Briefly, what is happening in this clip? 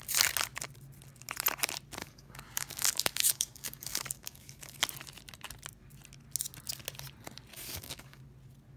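Foil trading-card pack wrapper being torn open and crinkled by hand: a few light handling clicks.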